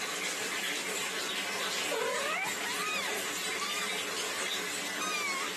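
Three-week-old kittens mewing: several thin, high calls that rise and fall in pitch, starting a little over one and a half seconds in, over a faint hiss.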